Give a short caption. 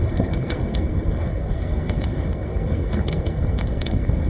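Small twig fire crackling.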